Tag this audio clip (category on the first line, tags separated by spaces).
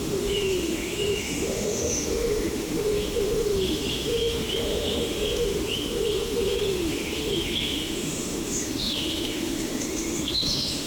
Soundscapes > Nature
weather-data modified-soundscape sound-installation nature data-to-sound soundscape Dendrophone raspberry-pi natural-soundscape artistic-intervention field-recording phenological-recording alice-holt-forest